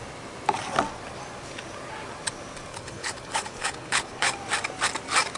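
Mango pulp being rubbed through a sieve to strain out fibres and lumps: a few light clicks, then from about halfway through a run of short scraping strokes, about three a second, growing louder.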